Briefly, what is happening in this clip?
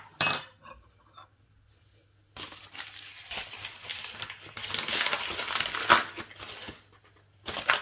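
Kitchen handling sounds.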